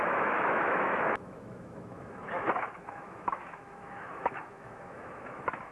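Crowd applause that cuts off abruptly about a second in, followed by a tennis rally: four sharp racket strikes on the ball, roughly a second apart.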